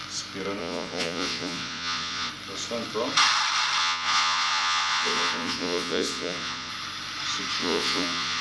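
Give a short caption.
Audio-mode output of an ST-400 Cayman nonlinear junction detector.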